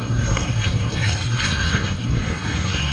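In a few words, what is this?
ambience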